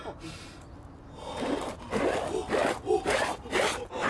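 A man sniffing loudly at food held up to his face, in a run of about six quick, noisy snuffling breaths, roughly two a second. They start about one and a half seconds in and grow louder.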